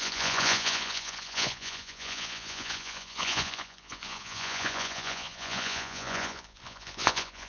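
Plastic packaging crinkling and rustling as a clear-plastic-wrapped bundle of small bags is slid out of a plastic mailer bag and handled, in uneven surges. A sharp click sounds near the end.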